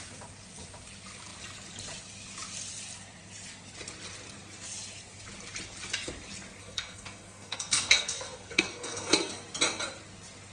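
Kitchen tap running into a sink while dishes are washed by hand, with a quick run of clinks and clatters of dishware from about seven and a half to ten seconds in.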